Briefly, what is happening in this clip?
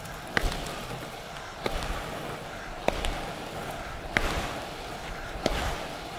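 Longboard wheels rolling over a tarmac path, a continuous rumble with occasional sharp clicks.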